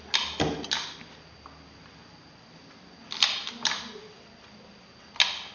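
Handling noise from a small amplifier circuit board and its wires being moved about on paper: short, sharp clicks and taps in three groups, a quick cluster near the start, another about three seconds in, and a single one about five seconds in.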